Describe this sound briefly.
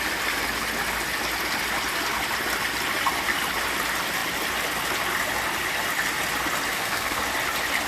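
Running water of a garden pond's water feature, trickling and splashing steadily.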